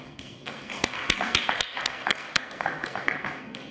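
Audience applauding: many hands clapping, with a few loud single claps standing out. It builds about a second in and thins out near the end.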